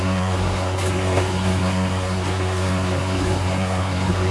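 Steady hum of a room air conditioner running, with a few faint clicks from small leather wallets being handled.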